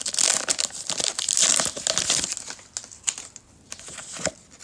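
Foil Pokémon booster pack wrapper being torn open and crinkled, in two loud bursts within the first two and a half seconds. Fainter rustles and clicks follow as the cards are pulled out and handled.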